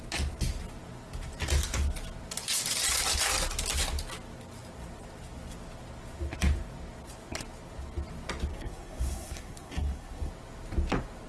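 Trading cards being handled and flipped through by hand: scattered light clicks and snaps of glossy card stock, with a brief burst of crinkling plastic wrapping about two and a half seconds in.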